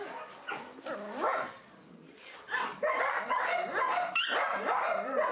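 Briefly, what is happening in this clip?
A German Shepherd-type puppy crying out again and again in high, wavering yelps and whines.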